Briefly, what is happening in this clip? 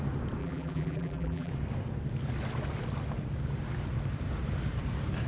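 Wind buffeting the microphone over small sea waves washing in, with a steady low drone underneath throughout.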